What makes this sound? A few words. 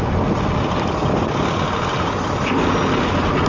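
engine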